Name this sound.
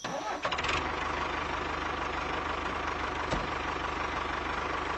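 toy tractor motor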